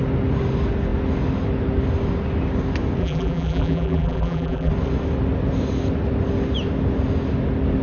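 Steady low engine rumble with a constant hum, most likely a large motor yacht's engines running as it moves through the harbour. A brief hiss right at the start.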